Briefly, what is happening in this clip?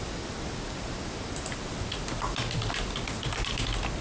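Typing on a computer keyboard.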